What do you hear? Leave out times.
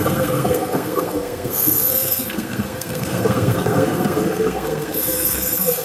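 Scuba diver breathing through a regulator underwater.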